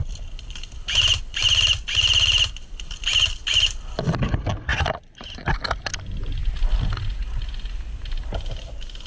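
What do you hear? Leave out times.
Dry branches and twigs scraping, snapping and squeaking against a helmet-mounted GoPro and a rifle while pushing through dense brush.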